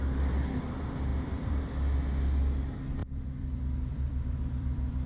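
Truck engine running steadily while driving, with road noise. About three seconds in the sound breaks off for an instant, and there is less hiss after it.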